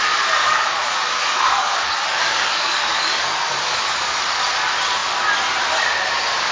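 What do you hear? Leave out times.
Electric bumper cars driving around the rink.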